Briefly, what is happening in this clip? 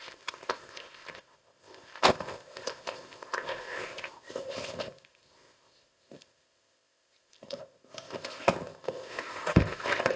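Cardboard box and packaging being handled: rustling, crinkling and scraping as small paper product boxes are lifted out and set down.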